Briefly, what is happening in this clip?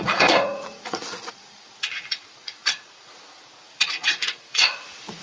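Scattered small clicks and metallic clinks of a wheel being slid onto a steel axle and secured with a ring-handled locking pin.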